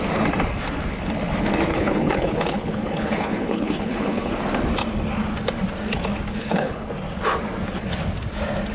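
Mountain bike rolling over a dirt trail: a steady crunch of tyres on packed dirt and gravel, with scattered clicks and knocks as the bike rattles over bumps, the sharpest about six and a half seconds in.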